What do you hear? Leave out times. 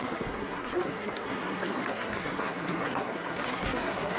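Sea water lapping and sloshing among concrete tetrapods: a steady wash with many small splashes.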